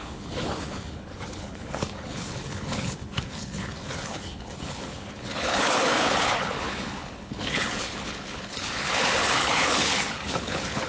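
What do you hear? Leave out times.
Hands squeezing a wet ball of cleaning powder mixed with paste.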